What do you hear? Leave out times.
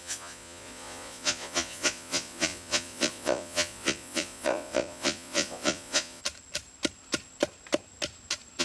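Wooden pestle pounding fresh chilies and garlic into a paste in a wooden mortar.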